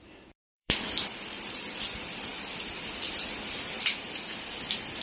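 Steady rain falling, a dense hiss dotted with many sharp drop taps, cutting in suddenly about a second in.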